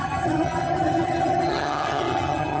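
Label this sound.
train horn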